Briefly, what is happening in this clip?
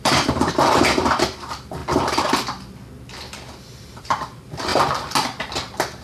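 Irregular bursts of rustling and light clattering from makeup items being rummaged through.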